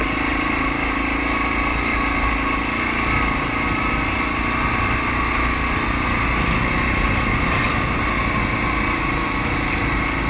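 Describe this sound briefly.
An ATV's engine running steadily as it climbs a rough dirt track, heard from on board.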